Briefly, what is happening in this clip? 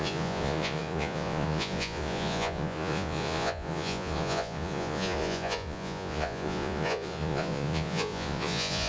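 Knife cutting through a baked quiche's crisp shortcrust pastry base, making a dense run of crackling and crunching as the crust breaks.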